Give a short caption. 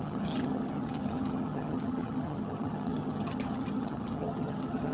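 London Underground Metropolitan line train running, heard from inside the carriage: a steady rumble with a low hum and scattered sharp clicks and rattles.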